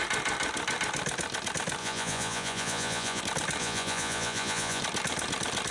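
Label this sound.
diesel engine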